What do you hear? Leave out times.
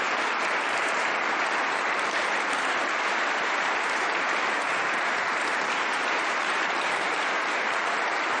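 Audience applauding steadily: dense, even clapping that holds at the same level throughout.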